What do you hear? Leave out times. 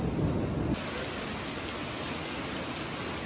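Steady hiss of rain falling outside.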